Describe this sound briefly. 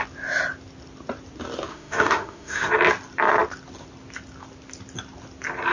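Close-miked chewing of kwek kwek, battered deep-fried quail eggs, in short irregular spells with quiet pauses between.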